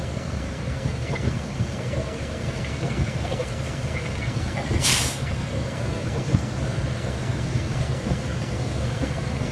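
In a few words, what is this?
truck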